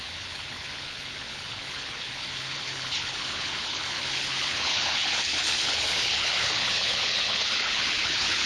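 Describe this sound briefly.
Steady rainfall.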